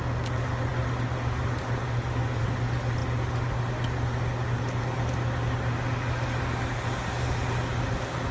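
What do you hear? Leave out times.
Steady low engine drone with an even hum, unchanged throughout.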